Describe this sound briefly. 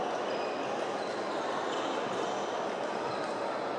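Steady din of a crowded badminton hall, with sneakers squeaking on the wooden court and sharp racket-on-shuttlecock hits.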